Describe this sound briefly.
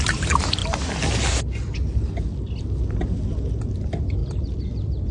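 Low wind rumble on the microphone by the river, with faint water sloshing and a few small clicks.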